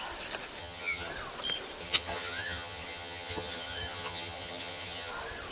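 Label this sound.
bird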